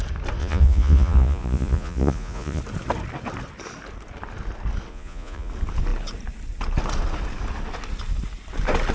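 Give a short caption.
Wind buffeting the microphone of a mountain bike riding downhill on a loose dirt and gravel trail.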